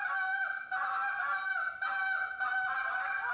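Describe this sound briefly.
Hand-held goose call blown by a contest caller in a fast, unbroken run of honks and clucks.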